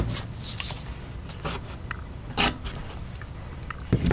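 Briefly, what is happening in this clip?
Hands working a paper planner page: rustling of washi tape and paper with several sharp taps and knocks.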